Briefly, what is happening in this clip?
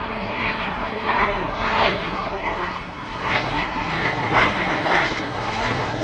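F-35A Lightning II's single F135 turbofan engine in flight.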